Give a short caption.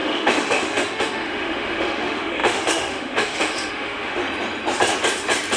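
Freight train's container-laden flat wagons rolling past at close range: a steady rumbling clatter of wheels on the rails, broken by many sharp clicks as the wheels pass over rail joints.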